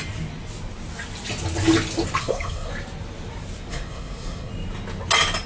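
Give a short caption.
Kitchen dishes and a knife clinking and clattering as they are handled, in two short clusters.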